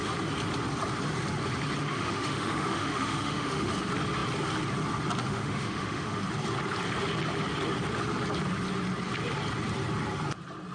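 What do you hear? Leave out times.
Wind buffeting the action camera's microphone over water rushing and splashing along the hulls of a Hobie 18 catamaran under sail.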